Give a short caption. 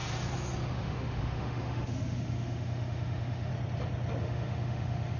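Diesel fire trucks running, with a steady low engine drone throughout.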